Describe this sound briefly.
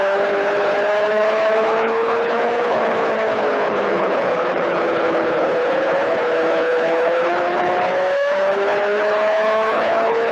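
Four-cylinder Mini-Stock race car engine heard from inside the car at racing speed.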